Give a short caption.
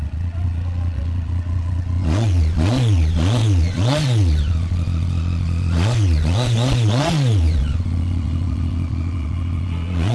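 Triumph Street Triple 675's inline three-cylinder engine through an Arrow slip-on exhaust, idling and revved in quick throttle blips, a few at a time in four clusters.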